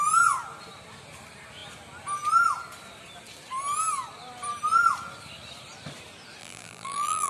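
Asian koel, a cuckoo, calling repeatedly: about five loud whistled calls that each rise and then drop sharply, spaced one to two seconds apart.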